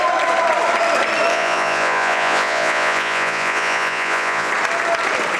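Members of Parliament applauding: a steady mass of clapping from many hands, with voices mixed in among it.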